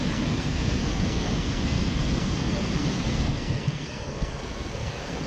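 Floodwater rushing steadily through a concrete spillway chute, a continuous even rush of water that dips slightly about two-thirds of the way through.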